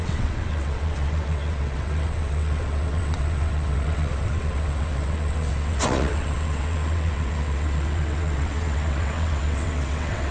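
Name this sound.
vehicle engine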